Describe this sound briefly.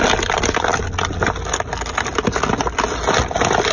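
Cardboard figure box and its plastic inner packaging being crushed and trampled underfoot by sneakers.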